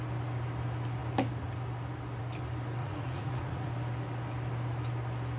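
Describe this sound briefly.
Close-miked eating sounds: wet chewing and mouth noises as a forkful of meat-and-vegetable stew is eaten.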